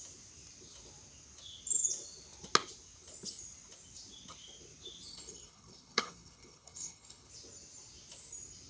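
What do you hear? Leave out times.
Birds chirping in the background.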